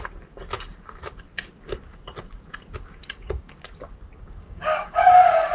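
Small crisp crunches and clicks: crisp marinated zucchini and cucumber being chewed, with a fork clicking against the plate. About four and a half seconds in comes a loud, drawn-out high call that is the loudest sound here.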